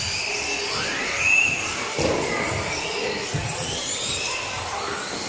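Several RC off-road buggies' motors whining as they race, high pitches rising and falling over one another as the cars speed up and slow down.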